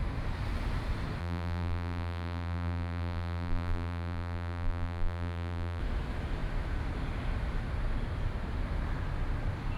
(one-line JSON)
{"title": "ZhengShou Park, Taipei City - Sitting in the park", "date": "2014-04-04 16:59:00", "description": "Sitting in the park, Birds sound, Traffic Sound\nPlease turn up the volume a little. Binaural recordings, Sony PCM D100+ Soundman OKM II", "latitude": "25.05", "longitude": "121.53", "altitude": "17", "timezone": "Asia/Taipei"}